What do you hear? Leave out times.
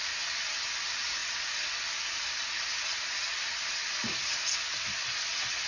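Bacon and mini sausages frying in a pan.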